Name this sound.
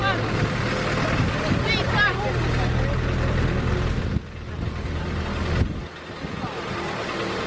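truck engine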